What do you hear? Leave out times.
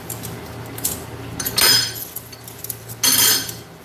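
Metal spoons clinking and clattering together in several short bursts as they are handled and wiped with a cloth.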